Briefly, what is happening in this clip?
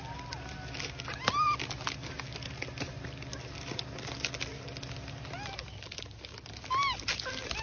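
Baby monkeys giving short pitched calls that rise and fall, about five in all.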